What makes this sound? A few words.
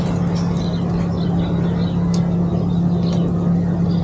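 motor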